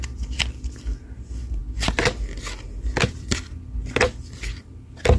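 Pokémon trading cards being flipped through by hand, each card sliding off the stack or laid down with a short, faint snap, at irregular intervals of about a second.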